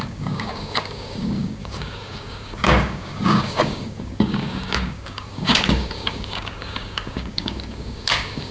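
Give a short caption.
Hard plastic clicks and knocks as a 3D-printed tablet adapter is fitted onto a drone remote controller and a tablet is handled against the tabletop. Scattered light clicks.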